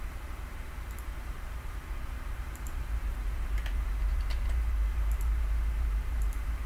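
Computer mouse clicking lightly about eight times, scattered unevenly, over a steady low hum that grows a little louder after the middle.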